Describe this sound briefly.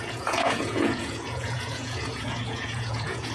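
Wooden spatula scraping and knocking against a nonstick pan while stirring a thick vegetable curry, in scattered strokes.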